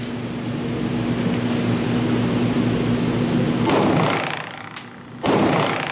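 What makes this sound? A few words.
pistol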